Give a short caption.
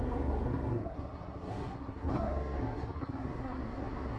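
Yamaha Grizzly 700 ATV's single-cylinder engine running as it rides a rough trail, with scattered knocks and clatter.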